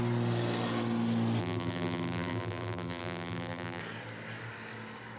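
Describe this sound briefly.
Propeller airplane flying over.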